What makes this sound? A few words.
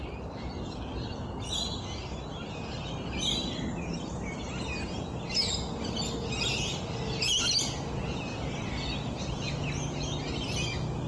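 birds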